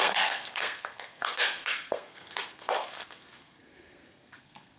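A thin plastic flowerpot crinkling and crackling as it is squeezed and pulled off an orchid's root ball packed in pine bark, with bark chips rustling. The crackles come in quick bursts and stop about three seconds in.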